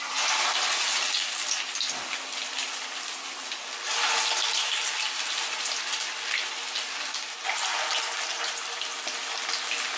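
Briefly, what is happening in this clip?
Chicken mince kababs going one at a time into hot oil in a nonstick frying pan for shallow frying.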